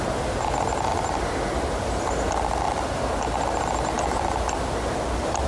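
White-tailed bucks sparring, their antlers clicking and clattering in five or so short bursts of rapid clicks, each under a second long.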